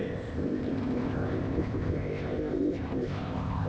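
Motocross bike engine revving up and down in pitch as the bike is ridden down the ramp and launched off the jump, heard from the rider's own bike.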